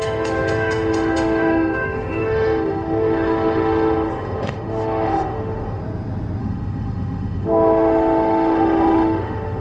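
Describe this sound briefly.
CSX locomotive's multi-chime air horn sounding a long series of blasts, long and short, as for a grade crossing.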